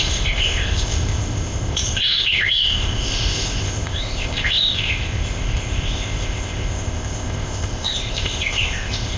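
Outdoor ambience of birds calling in several short bouts of quick chirps and downward-sweeping whistles, the loudest about two seconds in, over a steady low hum.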